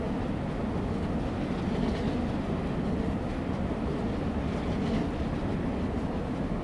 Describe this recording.
Wind power tower, In the parking lot, Zoom H2n MS+XY